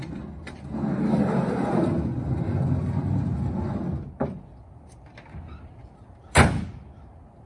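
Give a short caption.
EZ-Lift HiveTruck, a metal two-wheeled hive hand truck, knocking as it is lifted in.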